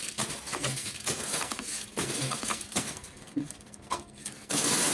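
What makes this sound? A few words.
taps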